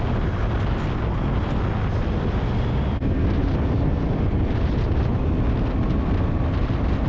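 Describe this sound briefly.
Heavy wind rush over the microphone of a motorcycle riding at highway speed, with the KTM Duke 390's single-cylinder engine running underneath.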